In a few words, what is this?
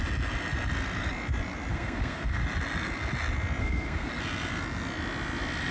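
hair clippers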